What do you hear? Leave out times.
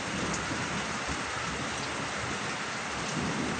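Steady rain falling, with a few short low rumbles.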